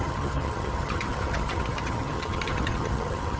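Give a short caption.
Typing on a computer keyboard.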